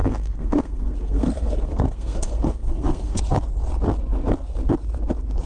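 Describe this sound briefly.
Close-miked crunching of shaved ice being chewed, mixed with a metal spoon scraping and digging through crushed ice in a metal pot.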